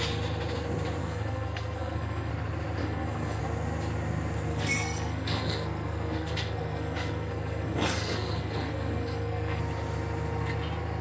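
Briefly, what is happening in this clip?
Diesel engine of a Caterpillar wheeled material handler running steadily, with scattered clanks of scrap metal.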